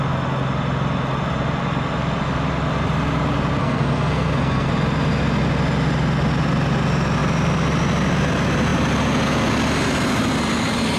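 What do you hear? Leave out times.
Two DB class 218 diesel-hydraulic locomotives double-heading a passenger train, their engines running under power as the train approaches and passes. The sound grows steadily louder, with a whine that rises in pitch throughout.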